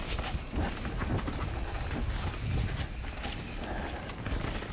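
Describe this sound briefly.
Mountain bike descending a rough dirt trail at speed: a continuous rumble of tyres over dirt and roots, with the bike rattling and knocking throughout and wind buffeting the microphone.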